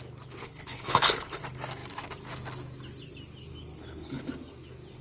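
Clicks and clatter of a black plastic toy rifle's parts being handled and fitted together, loudest in a quick cluster about a second in.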